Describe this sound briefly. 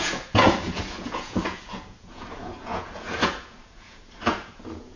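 A boxed Bluetooth headset kit being opened and unpacked by hand: the lid of the red product box being handled and parts and a cable pulled out of its foam tray, making irregular light knocks, clicks and rustles.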